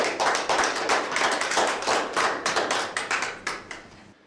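A small group applauding with dense, quick claps that stop about four seconds in.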